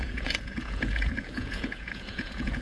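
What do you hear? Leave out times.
Mountain bike riding along a dirt singletrack: a steady low rumble of wind on the microphone and tyres rolling on dirt, with scattered clicks and rattles from the bike over bumps.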